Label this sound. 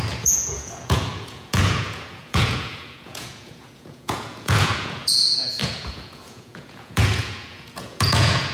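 basketball bounce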